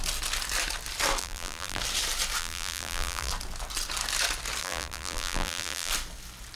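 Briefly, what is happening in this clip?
Foil trading-card pack wrappers being torn open and crinkled by hand: a continuous crinkling of foil with sharp tearing rips at irregular intervals.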